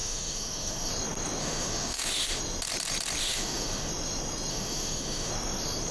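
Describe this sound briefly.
Steady high-pitched chorus of night insects such as crickets.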